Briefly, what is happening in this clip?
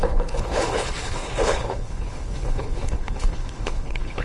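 Close-up eating sounds: a fork picking steak fries off a paper plate.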